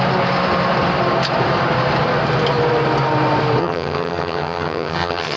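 Steady rumble and hiss on the flight deck of a Boeing 737 MAX rolling slowly along the runway after landing, with a whine that falls slowly in pitch and a couple of faint clicks.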